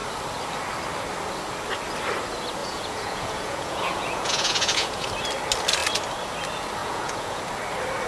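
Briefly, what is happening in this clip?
Outdoor yard ambience.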